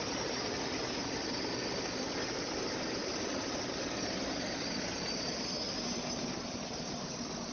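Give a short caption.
Cummins X15 diesel engine of a Kenworth W900L running steadily at idle, heard up close at the engine bay, with a high whine over the engine noise.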